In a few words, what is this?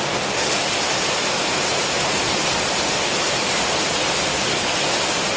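rain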